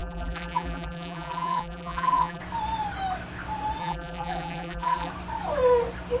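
Dogs whining and crying in a run of short, high, gliding calls about two a second, the loudest one near the end sliding down in pitch, over a low steady hum.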